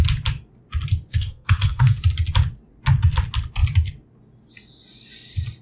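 Typing on a computer keyboard: quick runs of keystrokes for about four seconds as a username is entered, then a pause with one more keystroke later on.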